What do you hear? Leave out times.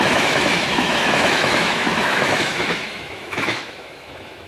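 Passenger coaches of an intercity train behind an ADtranz DE 2000 diesel locomotive rolling past close by, wheels running loudly over the rails. The noise fades as the train moves off.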